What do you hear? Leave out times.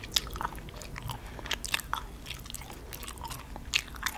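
Close-miked chewing of sour gummy worms: soft mouth sounds with many small, sharp clicks scattered throughout as the candy is bitten and chewed.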